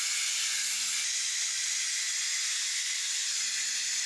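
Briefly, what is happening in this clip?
Small electric angle grinder with a sanding disc running steadily at full speed, its high motor whine mixed with the rasp of the disc sanding coconut shell and wood.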